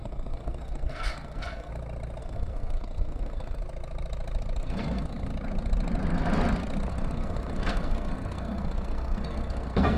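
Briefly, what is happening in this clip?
An engine running steadily as the non-running Farmall H is towed over rough ground.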